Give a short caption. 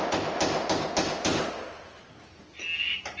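Hammer striking a nail punch to set protruding nails into an MDF architrave.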